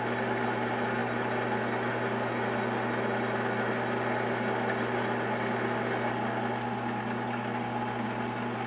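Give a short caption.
South Bend lathe running steadily under power feed during a single-point threading pass with a carbide threading insert, its motor and gear train giving an even hum with a faint high whine.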